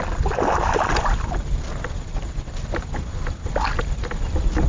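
Fishing reel being wound and rod handled while a bass is reeled in, with a rustle about a second in and scattered light clicks, over a steady low rumble of wind on the covered microphone.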